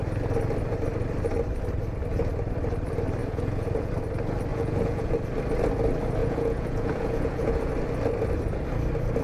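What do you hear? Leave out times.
TVS Apache RTR 160 4V's single-cylinder engine running at a steady pace off-road, its exhaust note bassy and raw.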